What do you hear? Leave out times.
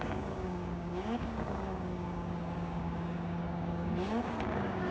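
High-revving motorsport engine: it revs up in quick rises.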